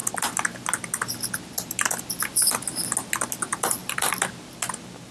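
Typing on a computer keyboard: quick, irregular keystrokes that stop about four and a half seconds in.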